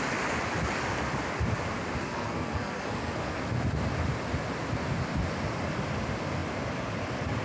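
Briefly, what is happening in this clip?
Ocean surf on a sandy beach.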